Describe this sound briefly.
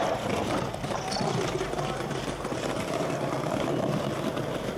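Skateboard wheels rolling over paving stones with a steady rumble.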